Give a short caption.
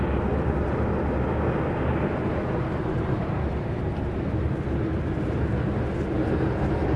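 Steady low engine and road rumble heard inside a moving coach bus, with road noise from the slushy, snowy highway.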